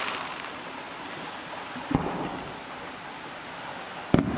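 Distant fireworks bursting: a bang about two seconds in and a sharper, louder bang near the end. A steady hiss of falling rain runs underneath.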